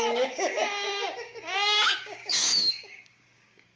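A baby girl laughing and squealing in a high voice, with a rising squeal about two seconds in, ending in a short breathy burst and then falling quiet.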